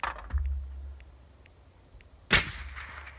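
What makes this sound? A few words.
suppressed rifle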